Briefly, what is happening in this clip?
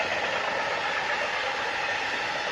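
DB Cargo Class 60 diesel locomotive passing close by.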